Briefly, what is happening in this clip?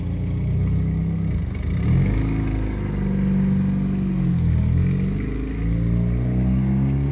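A motor vehicle engine running nearby.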